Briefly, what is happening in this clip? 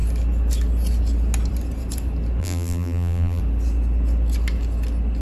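Plastic parts and ratchet joints of a Megatron transforming robot figure clicking and rubbing as they are folded and turned by hand, over a steady low hum.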